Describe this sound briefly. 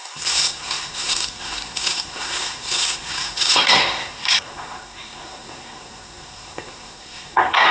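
Glue-up of hardwood strips.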